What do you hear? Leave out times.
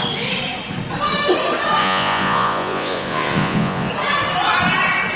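Floorball being played on an indoor court in a large, echoing sports hall: shoes squeaking on the court floor, plastic sticks and ball clicking, and players calling out.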